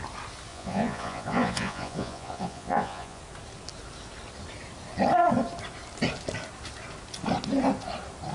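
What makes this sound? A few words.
dogs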